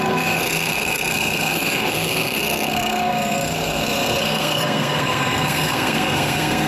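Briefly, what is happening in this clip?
STYLECNC STL3080 mini CNC wood lathe turning a wooden spindle: a steady motor whine with the cutter rasping against the spinning wood. The whine changes pitch a few times as the cutting passes change.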